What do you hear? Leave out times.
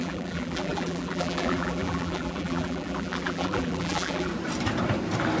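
JCB 3DX backhoe loaders' diesel engines running steadily under load.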